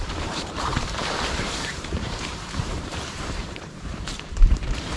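Footsteps of a hiker walking on a dirt mountain trail, with wind rumbling on the microphone that picks up about four and a half seconds in.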